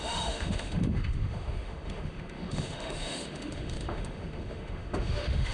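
Wind buffeting the microphone in an uneven low rumble, with the faint whir of a spinning reel being cranked as a fish is reeled in.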